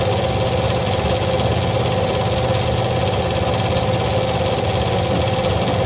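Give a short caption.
Steady mechanical running noise from a small motor, even and unchanging.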